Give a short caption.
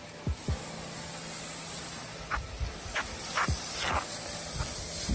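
Water hissing from a hose spray nozzle as it rinses a car's body, with scattered knocks and thumps.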